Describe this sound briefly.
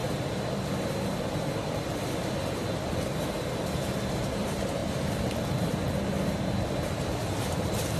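Puffed-snack production line machinery running: a steady, loud mechanical hum with a thin, high, constant whine over it.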